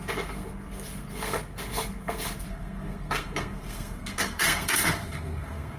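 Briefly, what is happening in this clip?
Long-handled straw broom sweeping a tiled floor: a series of brisk swishing strokes.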